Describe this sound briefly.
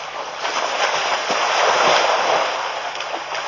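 Wind gusting across an outdoor microphone.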